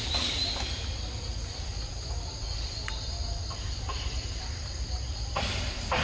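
Steady high insect chorus of forest crickets or cicadas over a low rumble, with brief rustling near the start and again near the end and a single sharp click about three seconds in.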